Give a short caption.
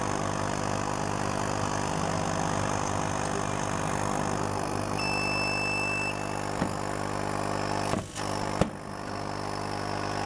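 Laser cutting machine running while it cuts acrylic: a steady machine hum from its fans and pumps.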